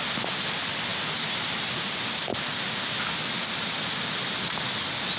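Steady outdoor background hiss with four sharp clicks or knocks, the loudest about two seconds in, and a few faint high chirps.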